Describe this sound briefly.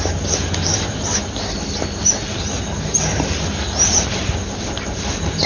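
Soft close-miked ASMR sounds.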